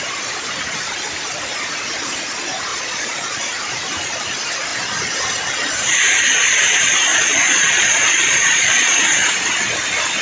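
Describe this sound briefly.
Water pouring over a river weir spillway and churning white below it, a steady rushing noise.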